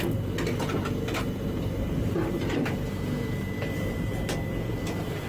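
Light clicks and taps of fishing tackle being handled while a jig is rebaited, with two louder short sounds about halfway through. A steady low hum and a faint high steady tone run underneath.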